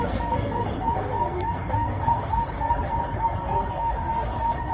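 Emergency sirens on convoy escort vehicles warbling fast, about five cycles a second, with more than one siren overlapping, over a low rumble.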